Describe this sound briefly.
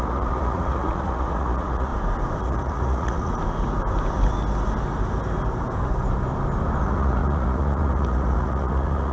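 Car driving, heard from inside the cabin: steady tyre and engine noise.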